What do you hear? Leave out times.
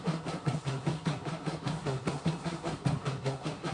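CNY E960 computerised embroidery machine stitching a design, its needle running in a rapid, steady, even rhythm of strokes.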